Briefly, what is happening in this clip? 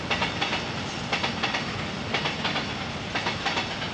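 Diesel-hauled freight train passing.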